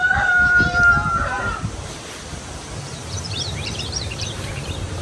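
A rooster crowing once: a single long held call of about two seconds, ending a little lower. Faint chirps of small birds follow.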